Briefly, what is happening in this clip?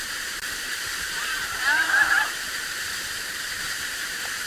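Rushing water of a stream and waterfall, muffled through a waterproof camera housing.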